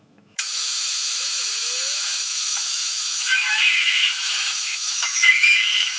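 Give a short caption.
Small metal lathe running with a steady whine, in short edited pieces that cut in and out abruptly.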